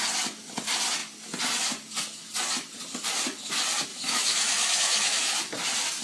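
Upholstery rinsing tool drawn back and forth over a fabric couch cushion in quick strokes, a noisy rub with each pass at about two a second. The strokes run almost together for a stretch past the middle.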